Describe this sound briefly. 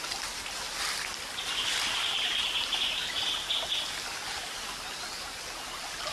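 Shallow stream trickling over stones.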